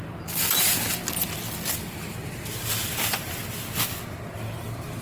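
Things being handled at an open car door, with one sharp knock about half a second in and a few lighter clicks later, over a steady low hum.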